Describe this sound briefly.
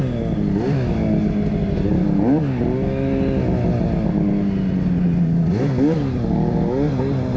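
Two-stroke mountain snowmobile engine heard from on board, revved up and down over and over as the rider blips the throttle through deep powder.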